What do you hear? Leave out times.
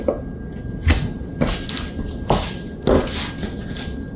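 Stiletto-heeled patent boots stepping through crushed tomato pulp on a hard floor: about ten sharp, irregular heel clicks and knocks with wet squelching between them as the wearer walks off.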